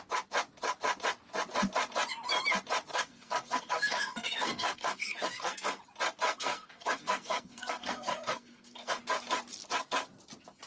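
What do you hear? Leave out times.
Coconut half being scraped against a kudkuran.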